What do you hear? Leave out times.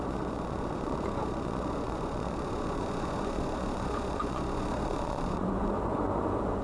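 Semi-truck diesel engine idling steadily, heard from inside the cab.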